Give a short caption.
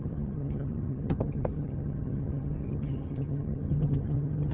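Steady low rumble of a van's engine and road noise heard inside its cab while driving.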